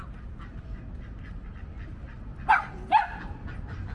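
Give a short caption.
Domestic white ducks quacking.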